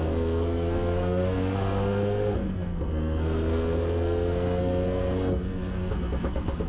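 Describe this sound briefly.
Renault Mégane 3 RS Trophy 265's turbocharged 2.0-litre four-cylinder, heard from inside the caged cabin under hard acceleration. It revs up again and again, dropping back at each upshift.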